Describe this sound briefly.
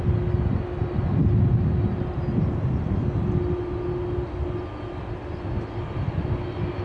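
Boeing 747 freighter's four jet engines running as it rolls along the runway: a steady low rumble with a held hum above it.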